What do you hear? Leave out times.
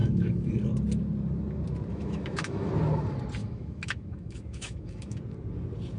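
Inside a moving car's cabin: irregular sharp clicks and light rattles over the steady low road and engine rumble.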